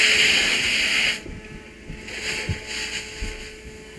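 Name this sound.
hiss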